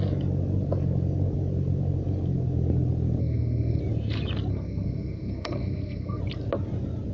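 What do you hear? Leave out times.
A plastic bottle being handled in shallow water.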